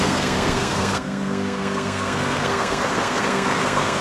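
Stream water rushing over rocks and a small cascade, a steady hiss; its tone shifts, losing some of its highest part, about a second in.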